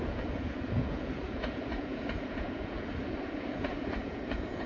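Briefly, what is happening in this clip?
Carriages of the Jacobite steam train rolling along the track.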